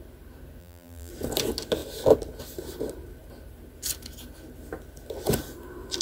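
Hands handling something small: a short burst of rustling and crinkling about a second in, then a few sharp little clicks and taps spread through the rest.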